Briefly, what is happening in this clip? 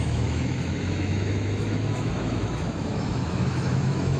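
A UD Trucks heavy dump truck's diesel engine runs with a steady low drone and tyre noise as the truck drives up and past.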